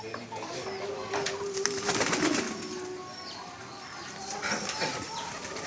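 Domestic pigeons cooing, with one long, low, steady coo from about a second in to about three seconds. Short, high chirps from another bird repeat throughout.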